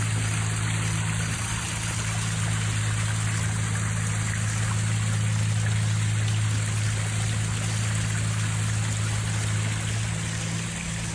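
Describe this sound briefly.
Backyard pond waterfall and fountain splashing steadily into the water, with a steady low mechanical hum underneath.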